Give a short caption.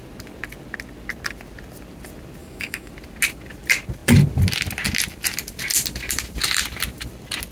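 A cat licking paste treat from a plastic squeeze pouch held in a hand: quick, faint, wet licking clicks mixed with crinkling of the pouch.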